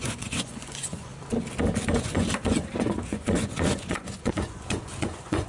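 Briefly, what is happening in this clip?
Wooden pestle pounding chili in a mortar.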